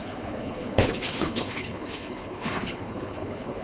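A dog scrambling after a ball on a tiled floor: a sharp knock about a second in, followed by lighter clicks and scuffs of the dog and ball on the tiles.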